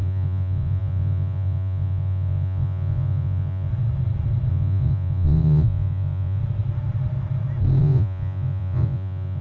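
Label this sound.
rumble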